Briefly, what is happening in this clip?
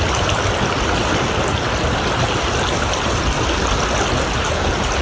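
Steady rush of a shallow mountain creek flowing.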